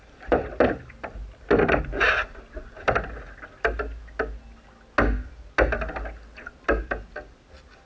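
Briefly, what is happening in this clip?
A sea kayak capsizing and rolling back upright.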